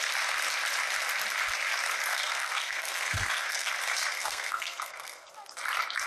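Audience applauding, a steady crackle of many hands clapping that dies down near the end.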